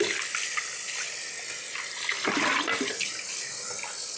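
Kitchen tap running into a sink as juicer parts are rinsed under it, with a few light knocks about halfway through and near the end.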